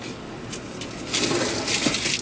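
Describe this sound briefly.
Steady hum inside an idling car's cabin.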